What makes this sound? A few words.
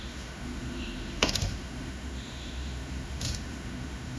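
hot air station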